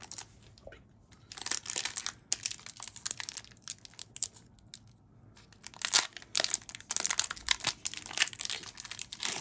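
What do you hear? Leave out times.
Foil Pokémon booster-pack wrapper crinkling and tearing as it is handled and opened, in two long spells of crackling.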